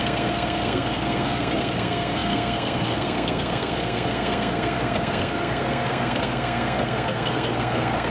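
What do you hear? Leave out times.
Small gasoline engine of a hydraulic log splitter with a conveyor running steadily under work, with a constant whine over the engine hum.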